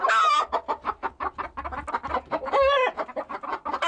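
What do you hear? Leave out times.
A flock of chickens clucking, with a rooster crowing.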